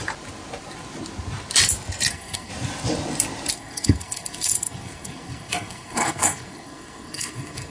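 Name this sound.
drill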